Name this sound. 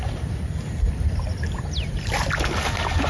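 bird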